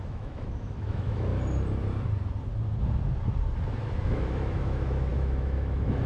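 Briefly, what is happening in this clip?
Motolux MTX 125 scooter's engine running while being ridden, heard from the handlebars along with road noise.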